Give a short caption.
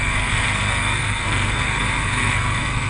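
Motorcycle engine running at a fairly steady cruise, a low, even hum that holds without sharp revs, over a steady rushing noise.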